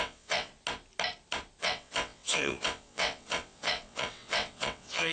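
Wooden drumsticks striking a drum practice pad in a single stroke roll, alternating right and left hands in even eighth notes at 90 BPM, about three strokes a second.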